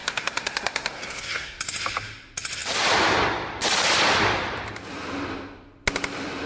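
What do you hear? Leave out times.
A montage of gunfire.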